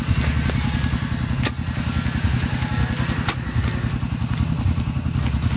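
Small engine running steadily with a fast, even beat. Two sharp clicks, about one and a half and three and a half seconds in.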